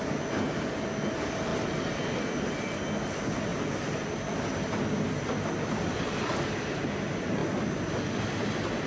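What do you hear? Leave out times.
Apple-processing line running: conveyors and machine motors keep up a steady mechanical din with a thin constant whine, under a dense clatter of apples rolling and knocking along the conveyor.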